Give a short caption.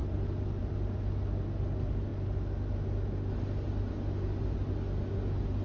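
Steady low hum of a Sydney Trains double-deck electric train's interior as it slows into a station and stands at the platform, with a constant low drone underneath.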